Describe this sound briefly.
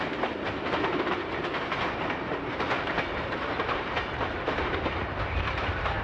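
Freight cars (boxcars and covered hoppers) rolling past close by, steel wheels clicking over the rail joints with many sharp clicks over a steady rumble.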